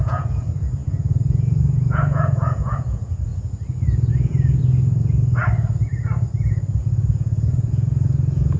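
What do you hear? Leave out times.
Outdoor field ambience: an uneven low rumble.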